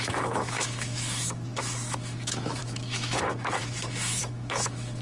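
Sheets of paper rustling, swishing and being creased as paper cut-outs are handled and folded in half, in irregular rustles, over a steady low hum.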